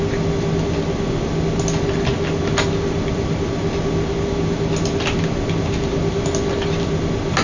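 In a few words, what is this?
keyboard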